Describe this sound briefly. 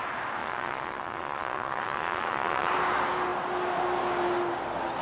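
Lorries and cars passing at speed: a continuous tyre and engine noise that swells and eases several times as each vehicle goes by.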